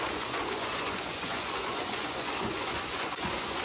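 Steady rain falling, an even hiss with a few faint drop taps.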